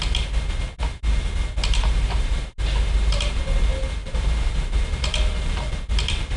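Computer keyboard and mouse clicking a few times while an email is edited on screen, with single clicks or quick pairs every second or so. A steady low hum runs underneath.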